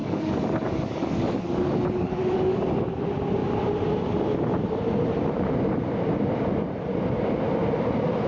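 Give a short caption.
Tokyo Metro 8000 series subway train pulling out of an underground station and accelerating.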